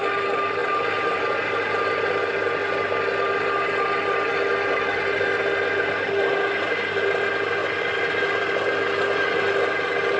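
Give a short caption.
Kapok oil mill machinery running steadily, a constant whine over a dense mechanical rush, while the seed oil is pressed and filtered.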